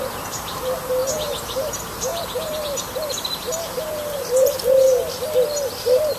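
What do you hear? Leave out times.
A pigeon cooing in long runs of low, repeated notes, over thin high chirps from small garden birds at the feeders.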